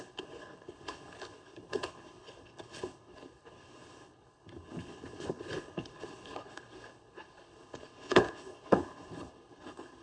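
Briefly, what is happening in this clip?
A toy's cardboard box and clear plastic packaging being handled and pulled apart: scattered clicks and taps.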